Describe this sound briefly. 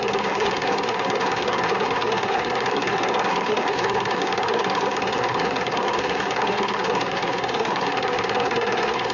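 A home-movie film projector running with a steady mechanical whir and hum from its motor and film transport.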